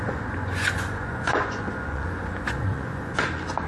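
Trading cards being flipped through and set down on a glass tabletop: about half a dozen short, sharp flicks and taps, spaced unevenly.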